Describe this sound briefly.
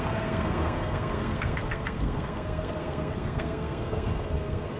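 McCormick X7.621's 6.7-litre six-cylinder diesel engine running steadily with a low rumble and a constant hum, broken by a few short runs of rapid sharp clicking.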